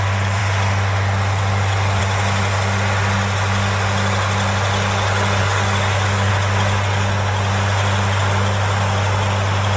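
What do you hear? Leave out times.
White 2-135 Field Boss tractor's Caterpillar 3208 V8 diesel engine running steadily while the tractor drives through the field. It gives a deep constant drone with an even pulsing beat.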